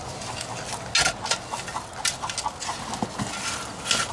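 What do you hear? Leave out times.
A shovel digging into dirt and wood-chip mulch: irregular short scrapes and knocks as the blade is pushed in and levered.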